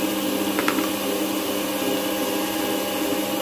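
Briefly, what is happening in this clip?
Motor of a Thermomix-style food processor running at a steady speed, a constant hum, stirring the filling in its steel bowl.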